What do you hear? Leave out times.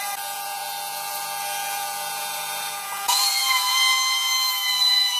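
A steady power-tool motor whine with a few sharp clicks.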